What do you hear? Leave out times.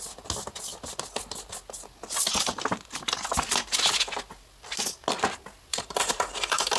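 Paper and thin card rustling and tearing in several irregular bursts as a folded paper calendar is opened out and flattened and a stack of cards is handled.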